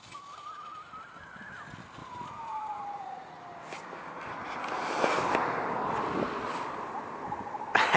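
A child's distant high voice singing in wavering, sliding tones while sledding downhill, then a swell of rushing noise through the middle. Just before the end, crunching footsteps in snow begin.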